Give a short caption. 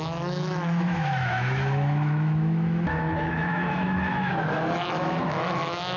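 Drift cars' engines revving up and down, with tyres squealing and skidding as the cars slide. It comes as several short passages joined by abrupt cuts.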